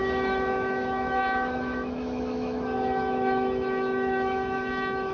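Train horn sounding a long, steady blast of several tones at once; the higher tones break off for about a second a little over one and a half seconds in, then the horn sounds again.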